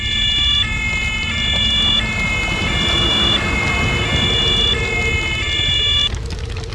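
Fire engine two-tone siren alternating between a high and a low note about every two-thirds of a second, cutting off abruptly near the end.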